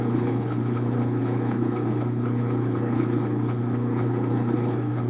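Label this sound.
lathe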